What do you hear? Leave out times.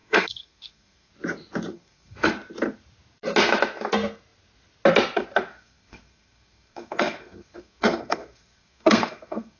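Plastic illy coffee capsules being set one by one into a clear acrylic storage bin, making a string of irregular hard plastic clacks and knocks.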